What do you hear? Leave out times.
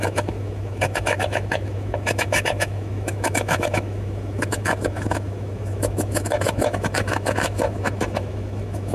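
Pressed eyeshadow pans being scraped and crushed with the edge of a metal lipstick tube.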